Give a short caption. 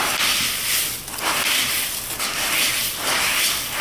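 A silicone spatula stirs sesame seeds into a sticky cookie dough in a mixing bowl. It makes a gritty, crackling scrape and squish in irregular strokes.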